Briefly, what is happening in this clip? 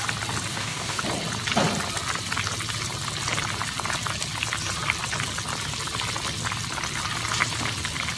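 Sayur lodeh simmering in an aluminium wok on a gas stove: a steady bubbling with many small pops, over a low steady hum.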